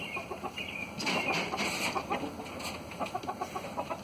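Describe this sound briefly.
Rooster clucking quietly now and then, with short ticks and scratches from it pecking and scratching at the dirt.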